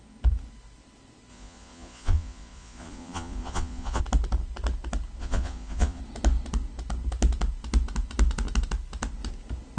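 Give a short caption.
Stylus tapping and scratching on a tablet screen while handwriting, heard as a rapid, irregular run of light clicks with dull low thumps.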